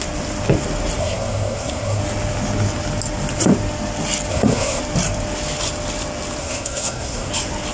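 Knocks and soft handling sounds as a jackfruit is cut apart with a knife and pulled apart by a gloved hand on a newspaper-covered table. There are three distinct knocks, the loudest about three and a half seconds in, among light clicks and scraping.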